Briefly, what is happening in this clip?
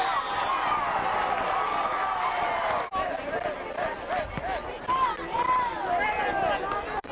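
Football crowd shouting and cheering, many voices overlapping at once.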